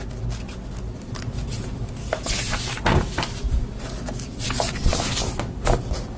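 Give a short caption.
Pages of a thick paperback book being flipped and the book handled: paper rustling with a few soft thumps.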